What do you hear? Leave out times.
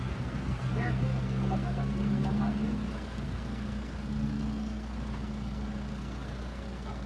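Road traffic on a bridge.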